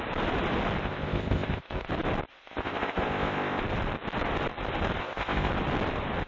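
Loud, rough wind rush over the onboard microphone of an FPV flying wing in fast low flight, briefly dropping out about two and a half seconds in.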